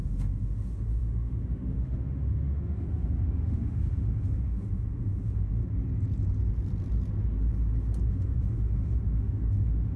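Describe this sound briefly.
Car cabin noise.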